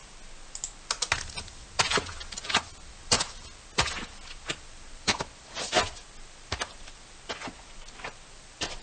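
Foley footsteps of boots on rocky dirt at a steady walking pace, about one and a half steps a second. They are pitch-shifted progressively lower, down toward twelve semitones, to suggest the walker moving away.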